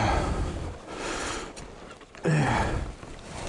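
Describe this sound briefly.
Two short grunts of effort, each dropping in pitch and trailing into a heavy breath out, from people straining to handle a fallen motorcycle.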